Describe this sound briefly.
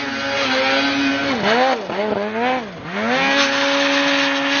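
Snowmobile engine revving hard in quick repeated blips.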